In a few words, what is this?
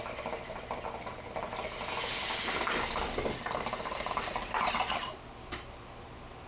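bong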